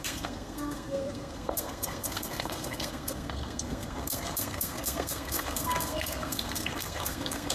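Silicone-coated whisk stirring thick lentil soup in a pot: faint, irregular wet clicks and liquid sounds that grow busier from about one and a half seconds in.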